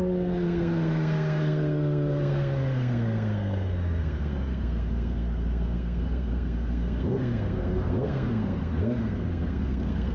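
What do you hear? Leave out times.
Sport motorcycle engine running and revving.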